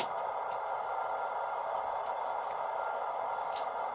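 Sound-fitted Class 156 model's DCC sound decoder playing the diesel unit's idle through the model's small speaker, a steady hum, with a sharp click just after the start and a few faint ticks.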